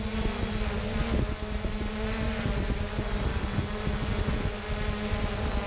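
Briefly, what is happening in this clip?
Quadcopter drone's electric motors and propellers whining, several pitches shifting up and down together as the motors speed up and slow down, over steady wind rumble on the onboard microphone.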